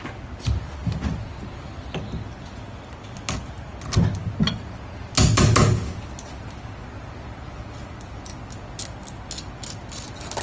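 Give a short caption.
Knife work on a conger eel on a wooden board.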